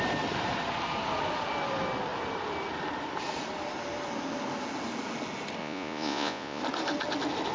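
Wind rushing over the microphone and road noise while riding a Kaabo Wolf King GT dual-motor electric scooter. A faint whine falls in pitch over the first few seconds, and a quick run of rattling clicks comes near the end.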